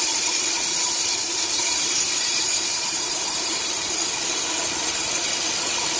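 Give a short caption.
Horizontal band sawmill running, its blade cutting lengthwise through a large timber slab: a steady machine hum with a high hiss.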